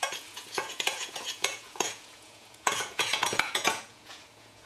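Metal spoon stirring and scraping a small stainless steel saucepan, with repeated clinks against the pan, while butter and red pepper powder sizzle in it. The butter-and-paprika topping sauce is frying. The clinking thins out in the last second.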